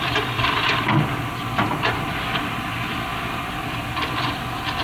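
Hydraulic excavator's engine running steadily while its grapple handles concrete blocks, giving a quick series of knocks and clatters of concrete, the loudest about a second in, with a few lighter clinks near the end.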